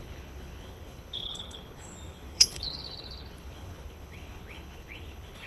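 Squeaky chirping trills from a handheld twist-type bird call being worked in the hand: two short high stuttering trills, about a second and a half and two and a half seconds in, with a sharp click between them. Faint chirps follow near the end.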